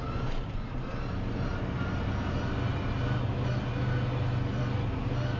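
Valtra N 121 tractor's diesel engine running steadily under load, heard inside the cab while it drives a front disc mower through grass. A faint whining tone comes and goes over the engine.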